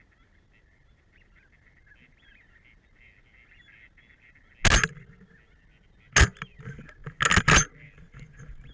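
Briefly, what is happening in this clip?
Five loud gunshots with short echoing tails.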